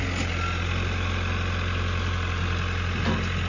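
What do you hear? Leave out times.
Heavy diesel engine running steadily at a low, even speed.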